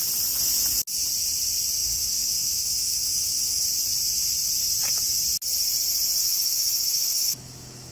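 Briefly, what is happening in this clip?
Loud, steady, high-pitched insect chorus shrilling without a break.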